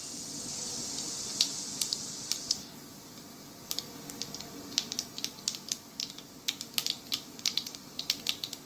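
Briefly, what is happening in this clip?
Chana dal, urad dal and cumin frying in hot oil in a kadai.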